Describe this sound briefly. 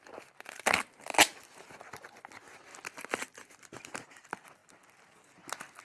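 Duct tape being peeled and torn off a tightly wrapped parcel: continuous crinkling and crackling of the tape.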